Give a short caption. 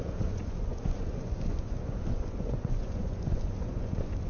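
Wind buffeting the camera microphone: a steady low rumble with irregular gusty flutter.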